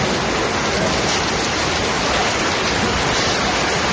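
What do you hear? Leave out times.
Heavy rain pouring down steadily in a dense, even hiss.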